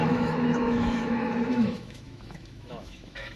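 Cattle mooing: one long, steady call that ends about one and a half seconds in.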